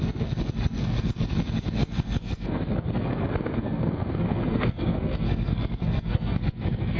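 Heavy wind buffeting the microphone at sea, in irregular gusts over a steady low engine drone. The sound changes character about two and a half seconds in.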